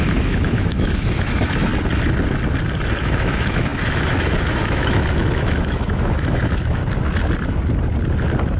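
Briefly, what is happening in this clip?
Cessna A185F's six-cylinder engine and propeller running at low taxi power, largely buried under steady, heavy prop-wash and wind buffeting on the microphone as the plane rolls across the grass.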